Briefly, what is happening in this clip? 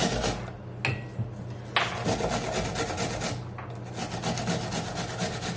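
Peeled apple rubbed back and forth over a round perforated metal hand grater, a rapid rasping scrape of many quick strokes.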